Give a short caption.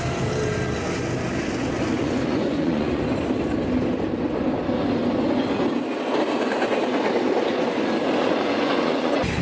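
A run of diesel train recordings.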